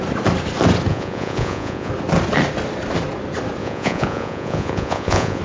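Boxers' gloved punches and footwork on the ring canvas: a handful of sharp thuds, a few seconds apart, over steady arena hiss.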